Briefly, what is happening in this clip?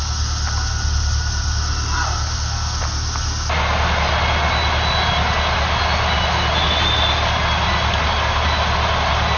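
Steady low hum under a constant hiss, with a few faint clicks of small phone parts being handled and pressed together.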